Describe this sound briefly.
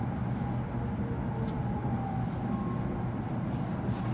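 Cabin noise of a JR Central 700 Series Shinkansen running: a steady rumble with a faint whine that slowly falls in pitch as the train slows, and a few sharp clicks.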